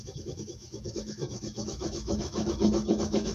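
Short, broken stick of oil pastel rubbed back and forth on paper in quick, continuous strokes, laying down a solid layer of colour.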